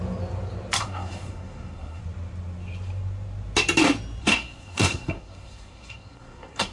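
Stainless-steel lid set onto the metal inner pot of an electric cooker, giving a few sharp metallic clanks and knocks, the loudest about five seconds in. A steady low hum runs underneath and fades about halfway through.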